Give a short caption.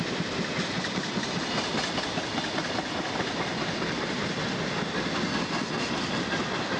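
Freight cars of a passing mixed freight train (covered hoppers, boxcars and tank cars) rolling by close at speed: a steady, loud rumble of steel wheels clacking on the rails.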